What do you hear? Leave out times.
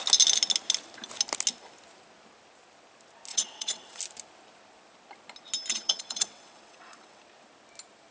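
Steel chain clinking and rattling in several short bursts of jangling links, handled at a bullock yoke, with quieter stretches and odd single clinks between.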